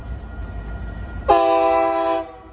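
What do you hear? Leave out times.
Union Pacific freight locomotive's multi-note air horn sounding for a road grade crossing.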